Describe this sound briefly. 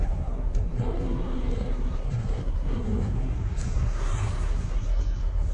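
Steady low rumble of a Ford truck's engine and road noise inside the cab while driving.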